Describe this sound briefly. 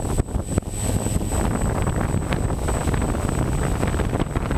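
Quadcopter's electric motors and propellers running close to the ground, their prop wash buffeting the onboard GoPro's microphone with a loud rushing noise.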